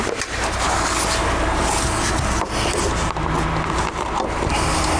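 Irregular clicks, clinks and knocks of hand tools working on engine parts, over a steady low hum.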